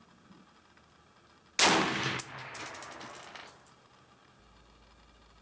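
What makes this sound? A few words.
rifle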